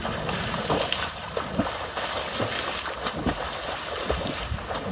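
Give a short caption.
A swimmer's arm strokes splashing in lake water: a run of short, irregular splashes.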